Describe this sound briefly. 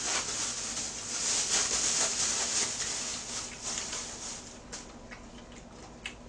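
Table sounds during a meal.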